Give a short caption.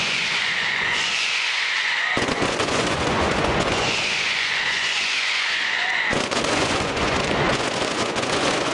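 A mascletà's closing ground barrage (the terratrèmol): firecrackers going off in an unbroken, loud rapid-fire roll.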